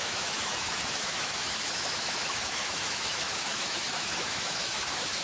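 Steady rush of falling water from a waterfall, an even hiss.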